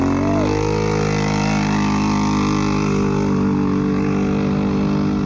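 Off-road vehicle engine running at a steady speed.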